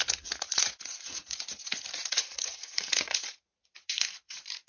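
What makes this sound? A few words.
paper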